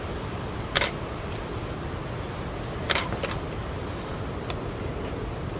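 Camera shutter clicks: one about a second in, then a quick cluster of two or three about three seconds in, over a steady outdoor hiss.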